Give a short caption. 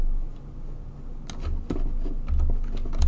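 Irregular clicks of computer keyboard keys and mouse buttons.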